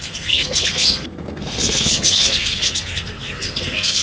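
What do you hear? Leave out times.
A flock of budgerigars chattering: a dense, continuous high twittering and chirping with a few brief lulls.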